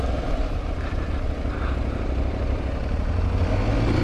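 Aprilia Tuareg 660's parallel-twin engine running at low speed, its note rising in pitch near the end as the bike pulls away.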